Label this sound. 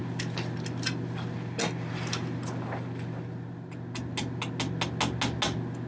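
tapping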